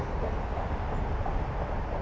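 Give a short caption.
Steady low rumble of traffic crossing the concrete highway bridge deck overhead, with a few faint clicks.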